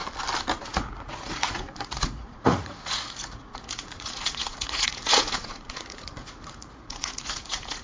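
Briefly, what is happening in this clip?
Topps Chrome baseball card pack wrappers crinkling and tearing, with stiff cards clicking and sliding against each other as stacks are flipped through by hand in irregular bursts.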